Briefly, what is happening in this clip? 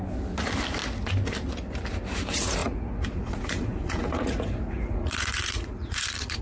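Hands unpacking a snap-off utility knife: the plastic blister packaging crackles and rustles in a few longer bursts, with scattered clicks and taps of the knife and plastic blade case being handled.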